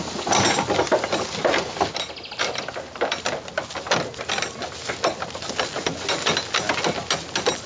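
Wooden farm cart drawn by a pair of yoked oxen rolling along, its wooden body and wheels rattling with irregular clicks and knocks.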